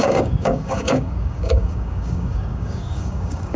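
A quick clatter of sharp knocks, then three more single knocks within the next second and a half, over a low steady rumble.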